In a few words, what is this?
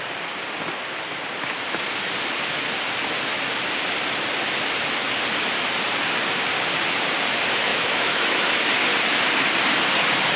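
waterfall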